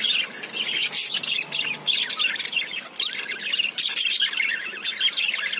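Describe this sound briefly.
Budgerigars chirping and chattering steadily, a dense stream of quick high calls overlapping without pause.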